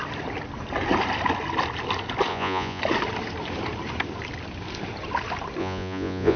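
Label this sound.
rooster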